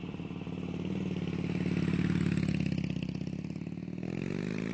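Motorcycle engine running with a quick, even firing beat. It swells about halfway through, then revs up near the end.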